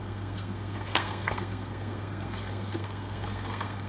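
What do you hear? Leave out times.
Gloved hands handling a thin card booklet and printed cards: soft paper rustling and light taps.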